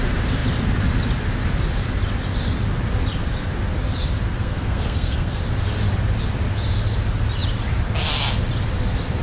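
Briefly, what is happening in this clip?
Crow cawing.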